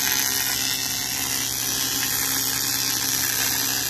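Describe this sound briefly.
TIG welding arc on aluminum exhaust pipe.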